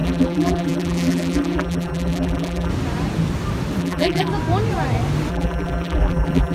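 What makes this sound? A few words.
ambient noise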